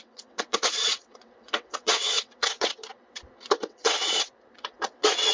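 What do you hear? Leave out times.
Hand tools at work on a car engine while its top cover is taken off.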